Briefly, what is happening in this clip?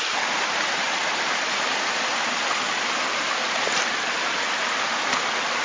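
Brook flowing: a steady rush of running water.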